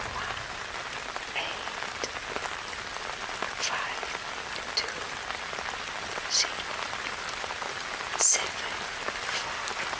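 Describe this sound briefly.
Steady rain with scattered sharp drip-like ticks.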